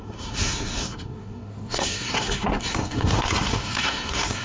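Paper and plastic packaging of a cross stitch kit being handled: a soft rustle, then from about two seconds in a busy run of crinkles, taps and clicks as the printed chart and packaged canvas are shifted.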